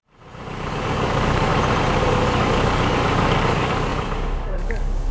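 Half a second of silence, then a narrowboat's engine fades in, running steadily with a rushing noise over a low rumble. About a second before the end it gives way to a steadier low engine hum.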